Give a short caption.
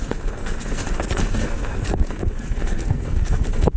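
Mountain bike rattling over rocks and leaf litter: tyres, chain and frame knocking continuously and unevenly.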